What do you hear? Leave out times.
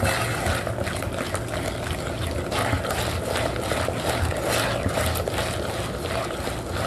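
Wire balloon whisk beating creamed butter and sugar in a glass bowl, its wires clicking and scraping rapidly against the glass.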